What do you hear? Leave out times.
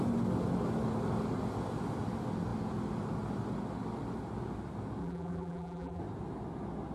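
Laden UD Quester heavy truck's diesel engine running under load, a steady low drone over tyre noise on a wet road.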